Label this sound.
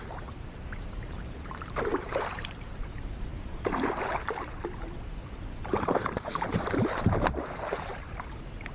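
fish splash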